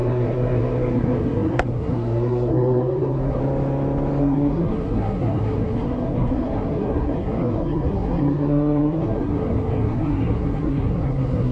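Suzuki Hayabusa's inline-four engine running steadily at highway cruise, its note rising slightly and then easing back a little, with wind rushing over the microphone. A single sharp click about one and a half seconds in.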